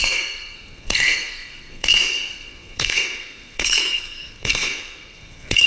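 Seven pistol shots at a steady pace of about one a second, each followed by a brief high ringing as the round steel plate targets are hit.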